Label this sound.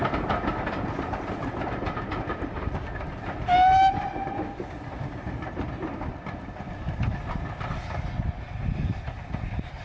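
steam locomotive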